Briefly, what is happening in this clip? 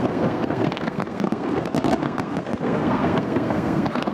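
Aerial fireworks display: a dense, continuous crackle and rumble of shell bursts and launches with many sharp cracks.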